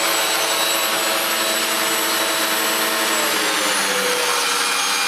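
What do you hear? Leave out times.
Hoover Eco G (Telios) bagged cylinder vacuum cleaner running with its air-powered turbo nozzle on the hose, a turbo head that is not the quietest.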